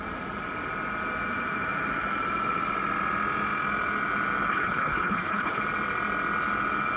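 A steady machine hum with a high whine that grows louder, holds through the middle, and fades near the end, as when walking past a running machine.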